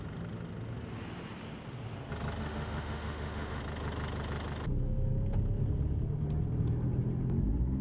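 A van's engine running as it drives off, the sound changing abruptly twice as the shots cut. From about four and a half seconds in it is louder and deeper, with a rising whine as the van picks up speed.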